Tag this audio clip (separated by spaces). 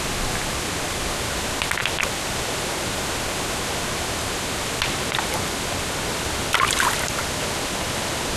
stone quarry waterfall near rocks falling smash